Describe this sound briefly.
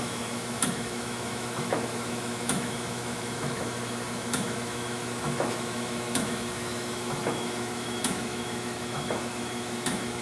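Chevalier FSG-3A818 hydraulic surface grinder running in auto surface mode: a steady hum from the spindle and hydraulic drive.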